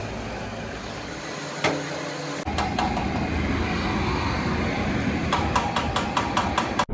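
Steady rushing noise of truck-radiator repair work over an open flame, with a quick run of about seven sharp taps near the end.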